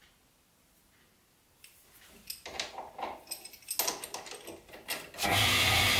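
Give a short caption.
Metal parts set down and handled on a wooden workbench: scattered clicks and knocks, a long run of rapid, even clicks like a tool tightening bolts, and a few sharp metal knocks.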